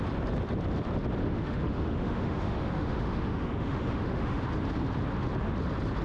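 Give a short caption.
Steady road noise of a car cruising on a freeway: an even rush of tyres and wind with no distinct events.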